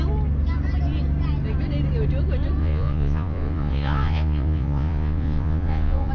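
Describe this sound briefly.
Loud, steady low drone of a water bus's engine heard inside the passenger cabin, with people talking over it.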